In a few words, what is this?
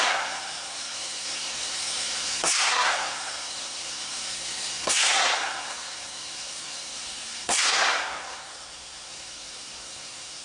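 pistol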